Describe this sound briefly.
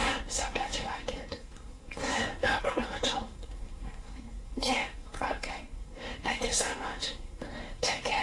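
A woman whispering softly in short phrases with brief pauses between them.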